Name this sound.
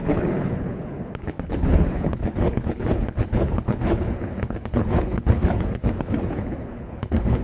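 fireworks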